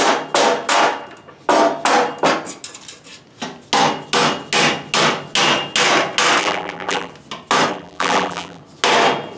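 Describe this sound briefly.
A hammer driving a wooden block along the edge of 14-gauge sheet steel clamped under angle iron, bending a flange over by hand.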